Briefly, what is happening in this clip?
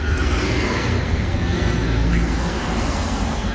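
Steady low outdoor background rumble with no distinct event standing out.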